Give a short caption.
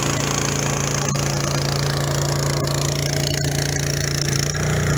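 Vermeer walk-behind chain trencher at work, its small gas engine running steadily while the digging chain cuts a trench.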